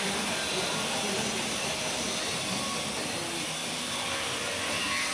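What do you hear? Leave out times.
Steady hiss-like machinery noise in a precast concrete plant's casting hall while a steel mould is being filled with concrete.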